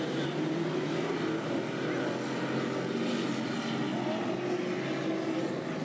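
Street stock race car engines running together in a dirt-track feature race: a loud, continuous engine drone with several pitches drifting up and down as the cars lap.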